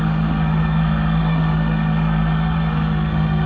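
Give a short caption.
Rallycross car's engine idling at a perfectly steady, even pitch, heard through the onboard camera.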